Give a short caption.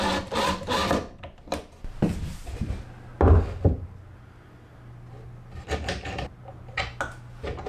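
Workshop power-tool sounds: a cordless drill-driver running in short bursts along with a few knocks.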